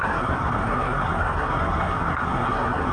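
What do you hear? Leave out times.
Semi truck's diesel engine running steadily, heard from inside the cab.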